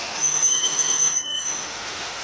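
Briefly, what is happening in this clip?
Steam locomotive No 40 hissing steam, with the hiss swelling louder a few times.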